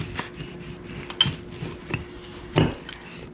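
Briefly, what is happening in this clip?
Wooden rolling pin rolling out biscuit dough on wax paper on a kitchen counter: irregular sharp knocks and taps.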